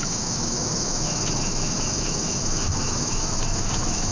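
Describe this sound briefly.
Steady, high-pitched chorus of insects shrilling without a break, with a few faint clicks over it.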